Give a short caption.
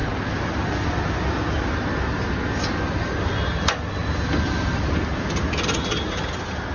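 Steady low urban rumble of street traffic and air-conditioner outdoor units.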